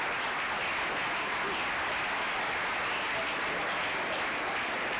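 A large audience applauding, a loud, steady, dense clapping that dies down shortly after.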